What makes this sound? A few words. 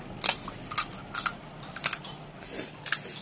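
puri shell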